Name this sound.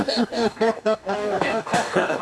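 laughter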